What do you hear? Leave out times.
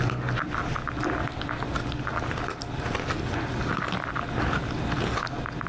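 A small dog chewing and gnawing, with quick irregular clicks of its teeth.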